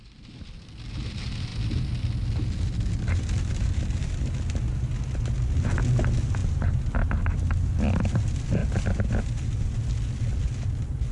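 Steady low engine and road rumble heard inside a pickup truck's cab while driving slowly on wet pavement. It fades in over the first couple of seconds, and a run of sharp crackles and clicks comes a little past the middle.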